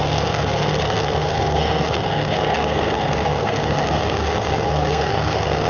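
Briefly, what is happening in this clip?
Shielded metal arc (stick) welding on 2-inch schedule 80 carbon steel pipe: the electrode's arc crackles and hisses steadily without a break.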